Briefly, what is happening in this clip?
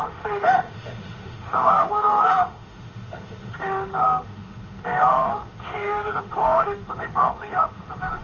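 Speech only: one voice talking in phrases, with short pauses between them.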